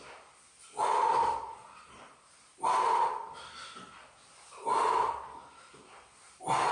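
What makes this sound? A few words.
breathing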